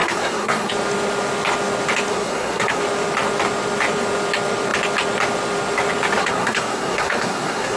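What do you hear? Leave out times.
Typing on a computer keyboard.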